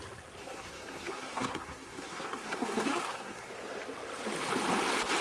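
Ocean surf washing up on a sandy beach, a steady hiss that swells louder about two-thirds of the way in.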